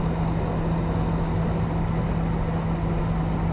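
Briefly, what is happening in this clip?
Recovery truck running steadily with its winch at slow speed, hauling a submerged vehicle up a boat ramp.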